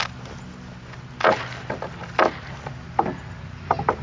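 Wooden split rail fence rails being pried apart with a metal pry bar: a handful of sharp wooden knocks and cracks, the two loudest about a second and a half and two and a half seconds in.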